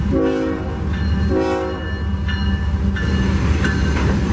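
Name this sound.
train horn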